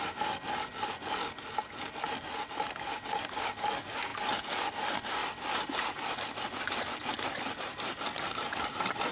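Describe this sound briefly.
A wooden screed board scraped back and forth across wet concrete and the rim of a steel drum, a rapid, even rasping rhythm as the concrete top is levelled.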